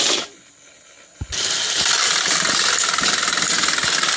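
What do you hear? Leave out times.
Battery-powered Thomas & Friends toy train engines running: a steady whirring rattle of small motors and plastic gears.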